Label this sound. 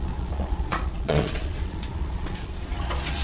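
rag rubbing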